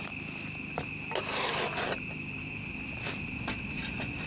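Crickets chirping steadily, fading in at the start. Several sharp clicks are heard over them, the loudest a knock about a second in followed by a short rush of gritty noise.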